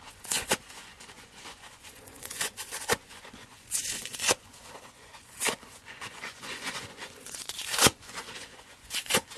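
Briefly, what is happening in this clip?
Soft foam sides of kitchen sponges being torn apart by hand: many short rips one after another.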